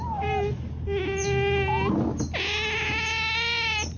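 Otter giving three long, steady-pitched whining squeals with short gaps between them, the last and longest lasting over a second, over a low steady hum.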